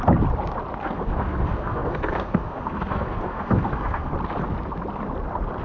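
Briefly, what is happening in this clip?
Sea water rushing and slapping along a surfski's hull in choppy water.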